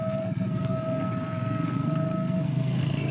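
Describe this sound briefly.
A diesel locomotive's whistle held as one long steady note, the continuous whistling trains use in fog.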